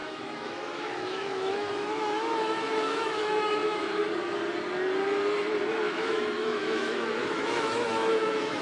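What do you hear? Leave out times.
A pack of dirt-track modified race cars running laps on a clay oval.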